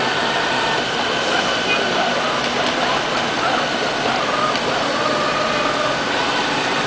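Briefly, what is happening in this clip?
Robot vacuum cleaner running with a steady, even whir from its motors.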